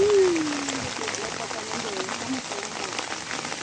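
Steady rain pattering, with many fine drop ticks. The loudest sound is a person's single drawn-out vocal sound in the first second, rising and then falling in pitch, followed by faint snatches of voice.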